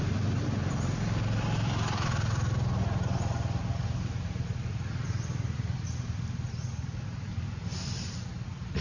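A motor vehicle's engine running close by, swelling to its loudest about two seconds in and then slowly fading as it passes. A short hiss comes near the end, followed by a brief knock.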